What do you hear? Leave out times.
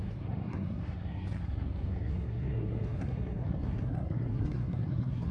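A motor vehicle's engine running steadily and close by, slowly getting a little louder, with a few light clicks over it.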